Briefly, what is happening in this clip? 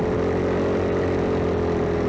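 Rental kart engine heard from the driver's seat, running steadily under throttle with its pitch rising and falling through the lap.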